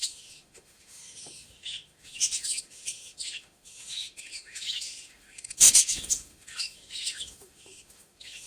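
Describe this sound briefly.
Budgerigars chattering.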